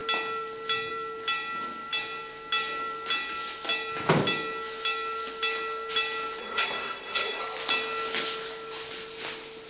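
A handbell rung steadily at a little under two strokes a second, its ringing tone held between strokes: the wake-up bell for a dormitory. A dull thump about halfway through.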